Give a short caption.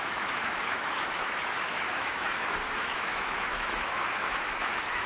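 Concert-hall audience applause, starting suddenly and holding steady.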